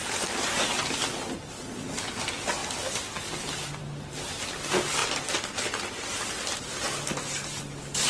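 Crumpled packing paper rustling and crinkling as hands dig through a cardboard shipping box, with small knocks against the cardboard. A louder burst of rustling comes near the end and ends in a sharp knock.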